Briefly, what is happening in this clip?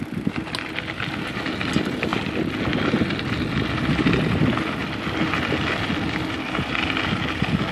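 Bicycle riding along a dirt forest trail.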